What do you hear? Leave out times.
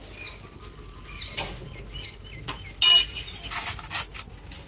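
A steel ladle clinking against steel cooking vessels: a few sharp metallic clinks.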